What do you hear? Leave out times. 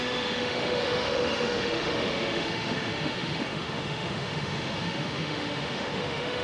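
Avanti West Coast Class 390 Pendolino electric express passing at speed.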